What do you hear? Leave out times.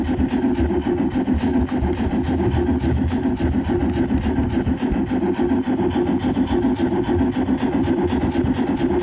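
Steady running noise of an O gauge model steam locomotive heard from a camera riding on its tender.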